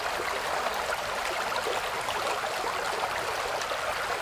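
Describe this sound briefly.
Steady rushing noise of running water, with a few brief high chirps now and then.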